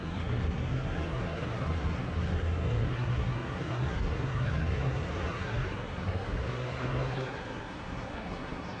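An engine idling with a steady low hum that stops about seven seconds in, over a steady rushing noise.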